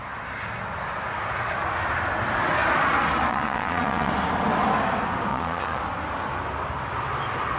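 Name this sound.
vehicle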